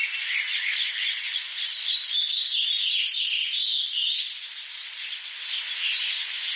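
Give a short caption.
Continuous high-pitched rasping, hissing begging chorus with chirps mixed in, typical of European green woodpecker nestlings calling inside the nest hole while an adult comes to the entrance. It dips briefly a few times.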